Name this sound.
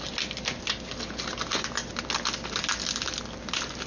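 nori seaweed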